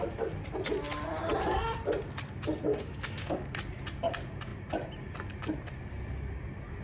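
Aseel hen clucking while she pecks grain from a metal feeder pan, her beak tapping the metal and grain in quick, irregular clicks. The clucks come mostly in the first three seconds; the pecking clicks go on throughout.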